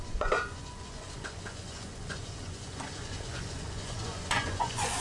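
Ramen broth boiling hard in an aluminium pot on a gas burner: a steady bubbling over a low burner rumble, with a few light clinks. A broader hiss rises near the end.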